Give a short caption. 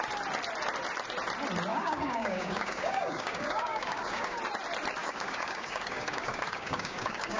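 Audience applauding steadily, with voices calling out over the clapping.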